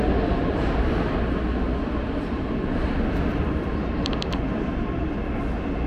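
Metro train rumbling in the underground station, a steady low rumble that slowly fades. Three quick high beeps sound about four and a half seconds in.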